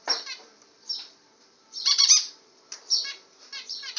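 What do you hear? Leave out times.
Zebra finches calling and singing: a steady stream of short, high-pitched calls and chatter in quick, irregular bursts with brief gaps.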